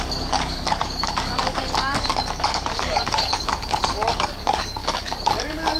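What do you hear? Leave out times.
Hooves of a group of walking horses clip-clopping on a paved road, the irregular hoofbeats growing denser and louder.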